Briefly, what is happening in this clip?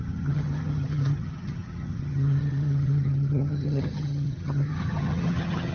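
Jeep Gladiator's 3.6-litre V6 under throttle while rock crawling.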